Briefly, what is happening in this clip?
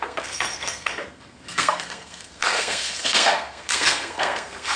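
Metal clanks and knocks as a heavy DeWalt sliding compound miter saw is shifted along the steel rails of a rolling miter saw stand, coming in irregular bursts with short pauses between them.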